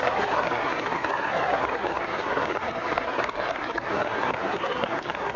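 Audience applauding at the end of a concert band piece, with a few calls rising above the clapping near the start.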